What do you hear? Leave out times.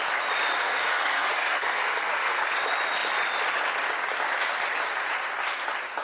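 Audience applauding.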